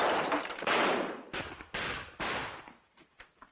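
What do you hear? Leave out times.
A sustained exchange of gunfire in a 1930s film soundtrack.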